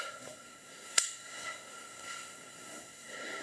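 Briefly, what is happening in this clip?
Sharp metallic clicks and clacks from an Air Arms TX200 air rifle being readied after a pellet is loaded.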